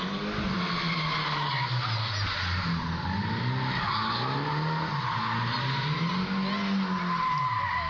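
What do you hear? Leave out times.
Nissan 180SX drifting: the engine revs up and down in about five long swells while the tyres squeal without a break.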